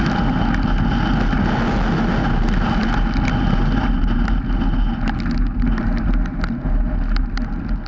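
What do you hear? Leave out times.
Car running with a steady engine hum and road noise, with scattered ticks of rain hitting the camera.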